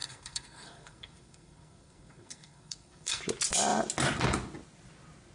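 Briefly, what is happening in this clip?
Hand tools clicking on electrical wiring: a few faint clicks.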